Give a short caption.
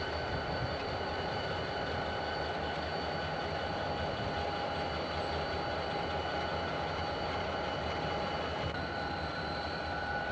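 A string of Chessie System and B&O diesel-electric locomotives running with a freight train, a steady heavy rumble overlaid with sustained high-pitched squealing tones.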